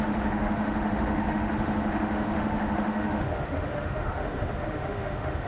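Truck engine idling steadily. About three and a half seconds in, the sound changes abruptly to another engine running with a quick, regular pulsing tone over it.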